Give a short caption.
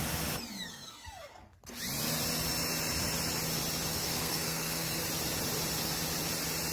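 Sun Joe electric pressure washer running under load, its motor and pump humming steadily under the hiss of the water jet striking the car's wheel and body.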